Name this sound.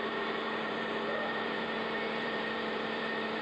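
machine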